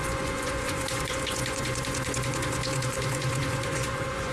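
Light, rapid clicking and rattling as acrylic flesh-tone paint is mixed. The clicks come thickest in the first couple of seconds, then thin out.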